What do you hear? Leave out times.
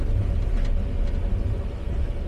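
Expo Line SkyTrain running noise: a steady low rumble that slowly eases as the train pulls into a station.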